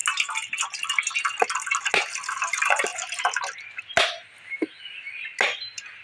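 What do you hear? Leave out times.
Sharp knocks of metal on coconut.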